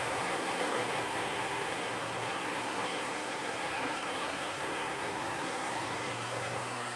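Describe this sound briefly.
Diesel engines of heavy loaded trucks pulling slowly up a climb, a steady low drone that fades gradually as they move away.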